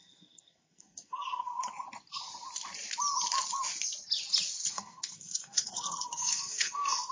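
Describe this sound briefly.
Baby long-tailed macaque crying: a string of short, high coos, about eight in all.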